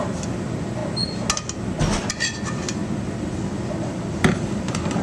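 Metal tongs clinking against a stainless steel bowl and a ceramic plate while vegetables are served: a handful of sharp clinks, some ringing briefly, over a steady low hum.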